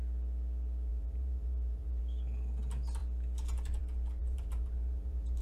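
Computer keyboard keys clicking in a quick run of typing from about two and a half seconds in, with a few more keystrokes near the end. A steady low electrical hum runs underneath.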